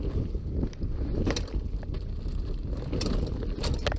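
Mountain bike riding fast down a forest dirt trail: wind buffeting the action camera's microphone over the rumble of the tyres on the dirt, with a few sharp rattling clacks from the bike over the rough ground, the loudest near the end.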